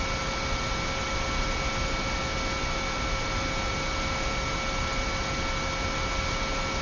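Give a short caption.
Binaural-beat track: several steady pure sine tones held at fixed pitches over a constant bed of hiss with a deeper rumble underneath, unchanging throughout.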